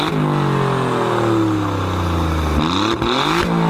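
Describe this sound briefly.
An engine revving hard.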